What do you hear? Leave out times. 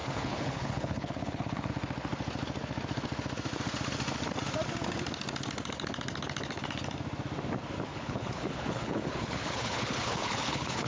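Motorcycle engine running steadily at road speed, its firing pulses even throughout, with wind rushing over the microphone.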